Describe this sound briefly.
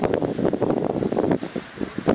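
Wind buffeting the microphone.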